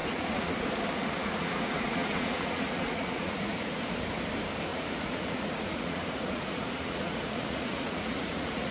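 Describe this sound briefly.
Small mountain waterfall and the stream cascading below it, making a steady rushing of falling water.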